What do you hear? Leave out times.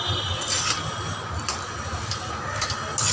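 Steel spatula stirring a thick bean curry in a metal kadhai, knocking against the pan in a few short, irregular ticks.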